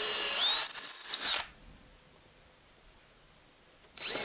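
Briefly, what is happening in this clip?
Cordless drill with a twist bit boring two holes into a wooden stair step, for the bolts that will hold a newel post down. Each hole starts with a few short trigger pulses.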